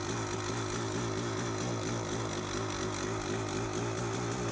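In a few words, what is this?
dirt bike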